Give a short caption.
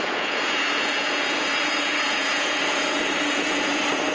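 Boeing 747-400's four turbofan engines at taxi power.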